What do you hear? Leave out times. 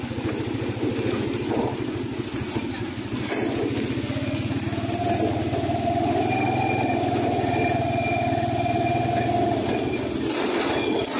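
Engine of a Mitsubishi L300 van running as the van creeps slowly along a lane.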